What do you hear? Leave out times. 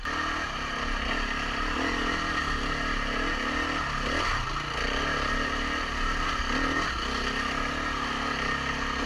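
2016 KTM 350 EXC-F dirt bike's single-cylinder four-stroke engine being ridden off-road, its revs rising and falling with the throttle.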